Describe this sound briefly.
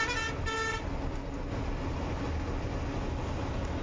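Truck engine and road noise in the cab, a steady low rumble.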